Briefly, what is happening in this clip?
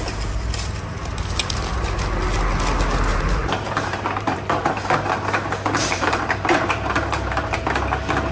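Kitchen clatter.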